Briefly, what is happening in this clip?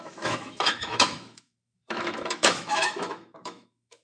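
Blue metal tortilla press being worked on a ball of masa between plastic sheets.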